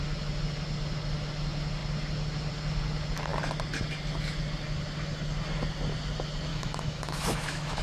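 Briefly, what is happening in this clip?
Home-built FDM 3D printer running a print: a steady hum from its cooling blower fan and motors, with a few scattered faint clicks.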